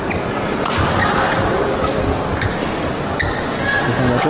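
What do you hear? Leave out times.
Badminton rally.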